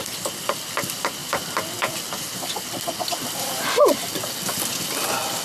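Wood fire crackling, with a run of sharp pops, then one short cry that falls in pitch about four seconds in and is the loudest sound.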